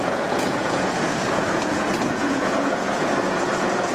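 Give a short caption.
Ruston & Hornsby diesel shunting locomotive running steadily as it moves slowly past on the rails.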